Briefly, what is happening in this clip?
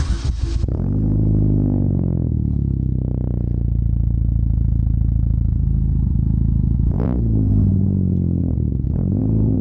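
Turbocharged 2009 Chevy Cobalt SS's four-cylinder engine through a straight-piped, muffler-deleted 3-inch exhaust.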